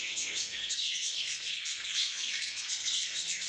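A flock of budgerigars chattering and chirping continuously, many overlapping high chirps and warbles.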